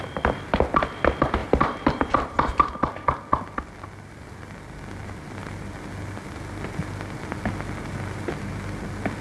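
Horses' hooves clopping on a stone street, a quick, uneven run of strikes that stops about three and a half seconds in, leaving only a low, steady hiss.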